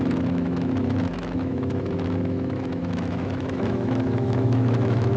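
A motor vehicle driving: steady engine and road noise heard from the moving vehicle.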